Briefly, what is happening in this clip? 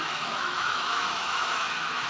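Several Kyosho Mini-Z RC cars running on a drift track.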